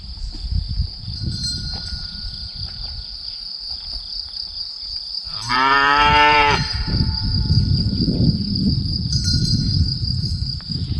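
A cow moos once, about five and a half seconds in: one call lasting just over a second.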